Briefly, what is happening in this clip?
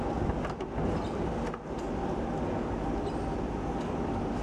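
Steady machinery noise of a workshop: a continuous rumble and hum, with a few sharp clicks.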